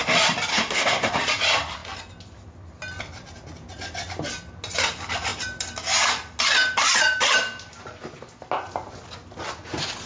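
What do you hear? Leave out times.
Steel putty knife scraping in repeated strokes, spreading and scraping joint compound over a repaired paper-tape joint on a plasterboard ceiling, and loading compound off the plasterer's board.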